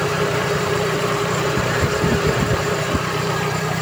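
Toyota Corolla's 2E four-cylinder engine idling steadily with the air conditioning running, a constant hum with a steady mid-pitched whine. A few low thuds come about halfway through.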